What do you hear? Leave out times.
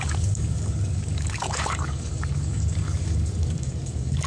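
Shallow muddy paddy water sloshing and splashing as hands and a bamboo basket scoop through it for small fish, in irregular splashes and trickles. A steady low rumble runs underneath.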